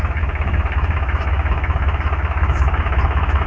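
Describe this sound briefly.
Swaraj 744 FE tractor's three-cylinder diesel engine running steadily with a fast low throb while it pulls a tine cultivator through the soil.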